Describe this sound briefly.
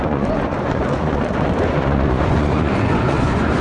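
Steel roller coaster train running along its track, heard from a rider's seat: a steady rumble of wheels on rail mixed with wind rushing over the microphone.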